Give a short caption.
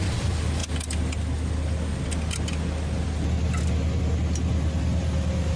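Occasional metallic clinks of a combination wrench working the bolts on the front cross brace, over a steady low rumble.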